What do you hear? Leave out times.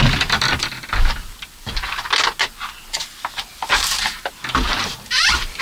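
Irregular handling noises close to the microphone.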